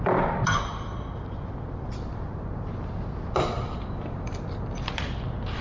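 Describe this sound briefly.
Several sharp clinks and knocks of metal parts or hand tools being handled on a workbench, a few of them with a brief metallic ring.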